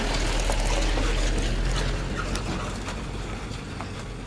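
Mahindra pickup truck's engine running as it drives close past and pulls away on a dirt track, loudest about a second in, then fading.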